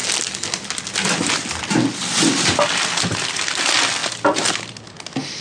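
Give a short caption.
Clear cellophane wrapping on a bouquet of lilies crinkling as the flowers are handled and stood in a vase.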